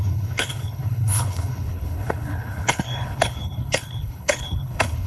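Hammer blows driving a wooden stake into soil: eight sharp strikes about half a second apart, three, then after a pause of about two seconds five more. Several leave a brief metallic ring.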